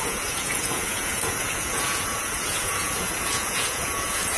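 Oil heating in a nonstick frying pan, a steady faint hiss with a few tiny pops.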